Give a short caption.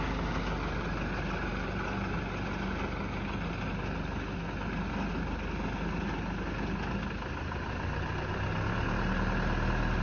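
Tank truck engine running at idle.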